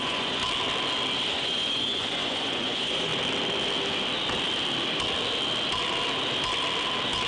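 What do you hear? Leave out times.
Loud, steady industrial noise from a working forging hammer and its drive machinery, with a high whine running through it and a few faint light knocks; no heavy blows stand out.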